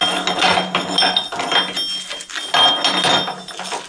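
Ratchet clicking in several short, irregular runs, with light metallic clinks between them.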